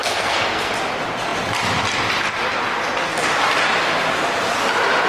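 Steady crowd din in an ice hockey arena, with brief sharper hisses now and then.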